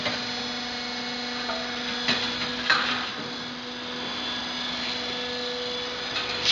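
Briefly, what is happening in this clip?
Fan flanging machine running with a steady electric motor hum while its rollers turn a sheet-metal fan casing.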